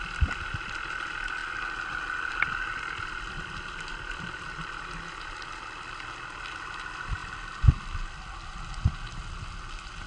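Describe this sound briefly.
Muffled underwater ambience picked up by a camera in a waterproof housing: a steady hiss-like drone, with several dull knocks scattered through it.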